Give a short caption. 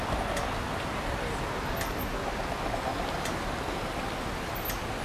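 Steady city street traffic at an intersection, cars driving and turning, with voices of people waiting nearby.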